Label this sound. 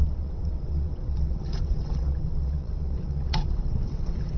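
boat motor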